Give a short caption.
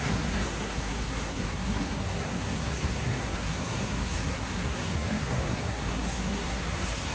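Steady heavy rain falling, a constant even hiss, with a low rumble underneath.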